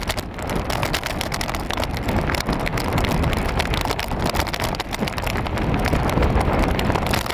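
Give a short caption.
Onboard sound of a mountain bike riding over a gravel farm track: wind buffeting the microphone over a dense, unbroken crackle and rattle from the tyres on the gravel and the shaking bike.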